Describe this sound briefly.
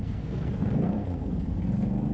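ATV engine revving hard as the quad is driven through deep mud and water, its pitch rising and falling with the throttle.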